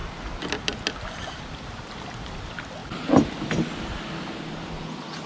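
Light clicks, knocks and rattles of fishing gear and a landing net being handled aboard a kayak as a small fish is netted, with a short grunt-like vocal sound about three seconds in.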